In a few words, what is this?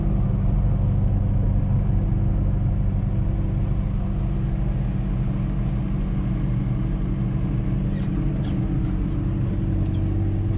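tractor engine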